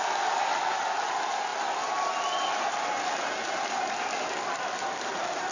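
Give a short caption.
A large crowd applauding.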